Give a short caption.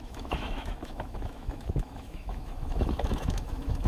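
Full-suspension 29er mountain bike descending a dirt and rock trail: wind buffeting the microphone over the tyres rolling on dirt, with frequent knocks and rattles from the bike as it hits bumps and rocks.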